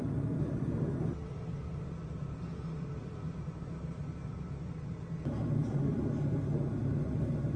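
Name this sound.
frying pan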